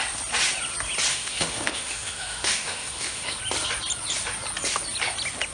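Ducklings feeding in a plastic basin: many small quick clicks of bills pecking at crumbled feed and the basin, with faint short peeps among them.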